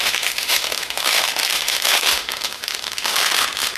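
Small clear plastic bags of diamond-painting drills crinkling as they are handled: a dense run of crackles, louder about one and a half seconds in and again near the end.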